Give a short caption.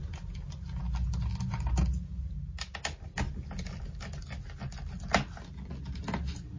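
Scattered light clicks and taps of a small screwdriver and screws against a laptop's plastic chassis as the battery screws are taken out, over a faint low hum.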